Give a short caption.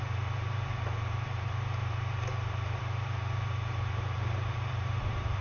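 Steady low background hum with a faint high whine over it, and a few faint clicks.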